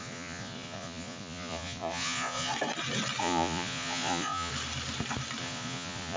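Chopped onion and tomato sizzling in oil in a stainless steel kadai while a steel spoon stirs and scrapes the pan, with clicks of the spoon on the metal; the sizzle grows louder from about one and a half to four and a half seconds in. A steady low mechanical hum with a rapid pulse runs underneath.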